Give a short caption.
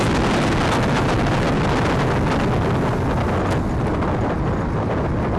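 Heavy wind buffeting on the microphone of a camera mounted low on a moving electric scooter, mixed with road and tyre rumble.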